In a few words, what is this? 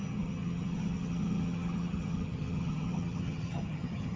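pickup engine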